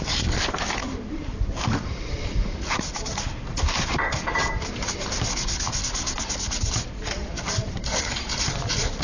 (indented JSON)
{
  "title": "Saint-Nazaire, France - Ecole d'Arts a drawing class",
  "date": "2015-11-17 20:26:00",
  "description": "Une séance de dessin, la préparation des outils de travail.",
  "latitude": "47.27",
  "longitude": "-2.21",
  "altitude": "13",
  "timezone": "Europe/Paris"
}